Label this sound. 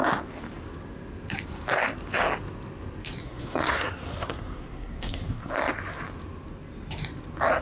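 massage hands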